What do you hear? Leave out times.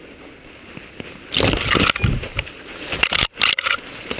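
Mountain bike going through snow and brush: irregular bursts of crunching and scraping as tyres break through the snow and branches brush past the bike and helmet camera.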